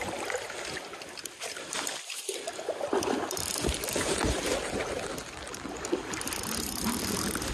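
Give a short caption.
Water sloshing and splashing around the legs of someone wading through a shallow river current, with fabric rubbing against the microphone.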